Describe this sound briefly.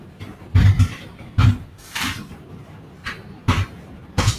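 Computer keyboard keys being typed: about fifteen short, irregularly spaced keystroke clicks.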